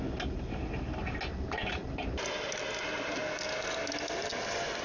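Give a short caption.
A few faint metal clicks and taps from a wrench and gloved hands loosening the wing-nut clamps on a stainless steel reactor lid.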